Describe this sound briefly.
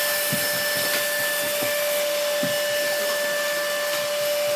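Several robot vacuums running together on a hardwood floor, a steady motor whine with a held tone.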